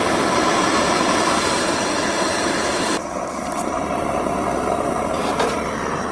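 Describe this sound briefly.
Blowlamp-style fuel-burning engine preheater with a pressurised brass tank, burning steadily and blowing heat into a tracked vehicle's engine compartment to warm it for a cold start.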